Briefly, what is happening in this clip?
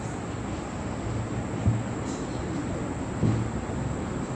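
A steady high-pitched whine over a background hiss.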